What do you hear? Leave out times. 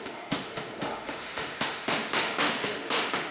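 Boxing gloves smacking focus mitts in quick combinations.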